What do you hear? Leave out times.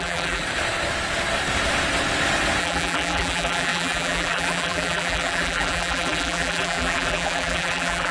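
Honda XR250 single-cylinder four-stroke motorcycle engine running steadily at riding speed, mixed with steady wind and road noise; the engine note shifts slightly as it goes.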